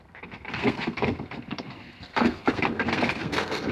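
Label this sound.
plastic bag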